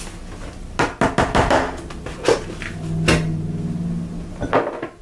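Kitchen items being handled between ingredient additions: a quick run of five sharp taps about a second in, then three single knocks spread over the next few seconds.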